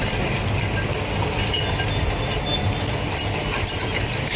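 Wire whisk beating a wet egg mixture in a glass bowl, the wires clinking against the glass in quick, irregular ticks that grow busier near the end.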